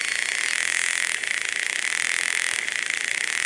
hydrophone recording in Mooste lake #2: Estonia